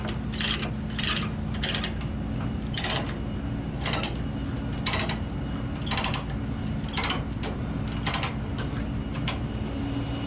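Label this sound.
ratchet binder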